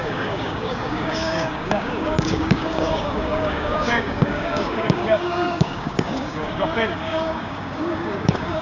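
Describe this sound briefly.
Footballs being struck in a shooting drill.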